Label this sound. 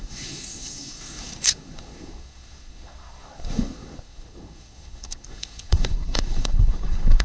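wind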